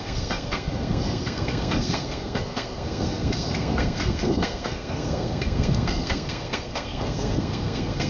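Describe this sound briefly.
E231 series electric commuter train running along the track, its wheels clattering over rail joints.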